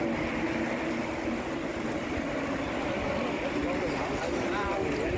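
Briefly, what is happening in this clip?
A long column of bicycles rolling past close by: a steady rolling hiss from the passing riders.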